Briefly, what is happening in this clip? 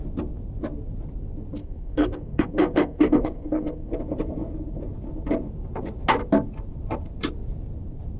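Scattered light clicks and taps of hands working on a printer's plastic parts.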